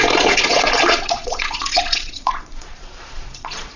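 Water running from an old wall tap into a bucket that already holds water, as the pipes drain after the supply has been shut off. The flow starts strong and thins out toward the end as the pipes empty.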